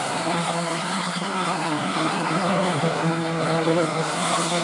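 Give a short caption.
A pack of 125 cc two-stroke underbone racing motorcycles running hard together, several high-revving engines overlapping, their pitches rising and falling as the riders work the throttle through the corners, over a steady low drone.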